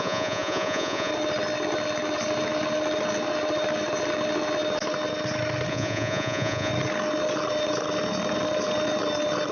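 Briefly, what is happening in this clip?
Electric hand mixer running steadily at its highest speed, a constant motor whine, its wire beaters whisking egg and sugar batter in a stainless steel bowl until it is thick and pale.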